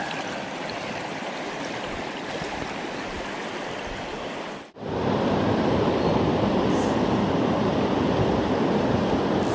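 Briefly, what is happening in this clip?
River rapids rushing steadily.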